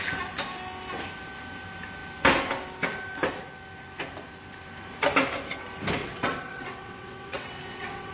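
A rice cake puffing machine running, with a steady motor hum under a handful of sharp pops as the heated mold opens and puffs out grain cakes. The loudest pops come about two and a half and five and a half seconds in.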